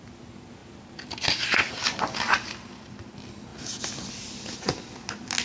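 Paper pages of a picture book being turned and handled: soft rustles and crinkles about a second in, then fainter rustling and a few small clicks near the end.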